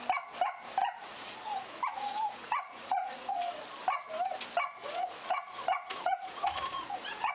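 Young puppies yipping and whining in a steady string of short, high calls, about three a second, some dropping in pitch.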